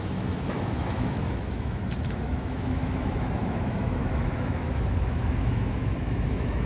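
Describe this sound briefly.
Cars running and driving out of a car wash lane, a steady low rumble of engines and tyres.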